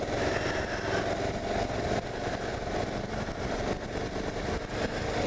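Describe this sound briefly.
2009 Kawasaki KLR 650's single-cylinder engine running steadily at cruising speed.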